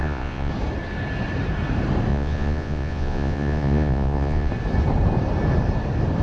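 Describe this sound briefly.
F-4EJ Kai Phantom II's twin J79 turbojets running as the jet taxis, a steady rumble with a thin high whine.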